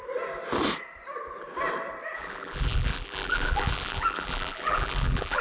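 Hunting dogs barking and yelping in short pitched calls during a wild boar hunt, with a sharp snap about half a second in. From about two and a half seconds in, footsteps crunch through dry leaf litter under the dogs' short yips.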